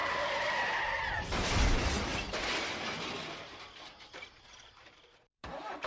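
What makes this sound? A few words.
vehicle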